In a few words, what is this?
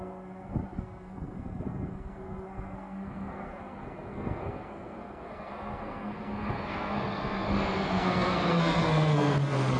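propeller aircraft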